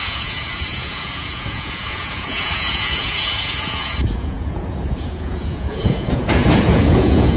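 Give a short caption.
Passenger trains moving through a station. A TransPennine Express class 802 unit pulls away along the platform.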